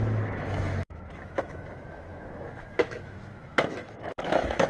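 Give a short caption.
Skateboard wheels rolling over concrete and asphalt, with scattered sharp clacks of the board, in a string of short clips that start and stop abruptly.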